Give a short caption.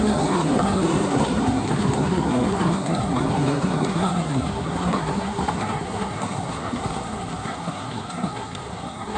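BR Standard Class 4 2-6-0 steam locomotive working a goods train of wooden wagons and a brake van, the locomotive and wagon wheels clattering over the rail joints. The sound fades steadily as the train pulls away.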